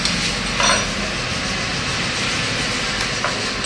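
Metal clinks and clicks of a spanner and bolts on a TVS Victor motorcycle engine's cylinder head cover as it is unbolted: one sharp clink with a short ring about a second in, and a few lighter clicks later, over steady background noise.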